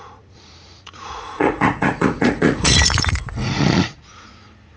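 A quick run of sharp clattering knocks that ends in a crash of breaking glass, then a short low thud.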